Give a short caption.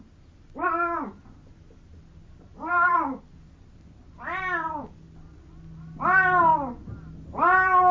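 Adult Siamese cat meowing over and over.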